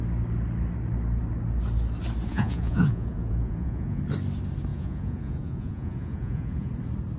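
A small mixed-breed dog whimpering briefly about two seconds in, a short whine that slides in pitch. A steady low rumble runs underneath, with a few light rustles.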